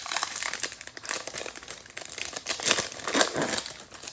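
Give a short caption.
Foil wrapper of a Panini Select football card pack crinkling and tearing as it is ripped open by hand.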